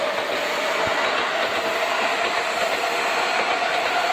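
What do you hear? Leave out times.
Seibu 6000 series electric train accelerating away on departure: its traction motor whine rises slowly and steadily in pitch over a loud rumble of wheels on the rails.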